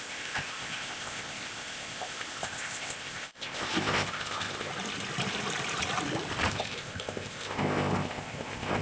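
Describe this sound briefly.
Plastic tarpaulin rustling and crackling as it is pulled and spread out by hand, a continuous rough noise with many small sharp crinkles.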